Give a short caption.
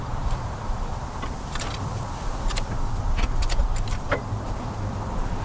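Light metallic clicks and rattles as a hydraulic transmission jack is worked to raise a heavy steel skid plate up under a truck, lining up the bolt holes.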